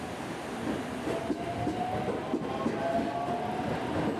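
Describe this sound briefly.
An Ainokaze Toyama Railway 521-series electric multiple unit stands with a steady hum.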